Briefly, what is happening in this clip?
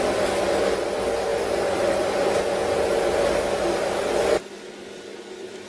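A few quick clicks.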